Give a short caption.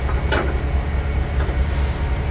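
Steady low rumble throughout, with a few sharp plastic clicks.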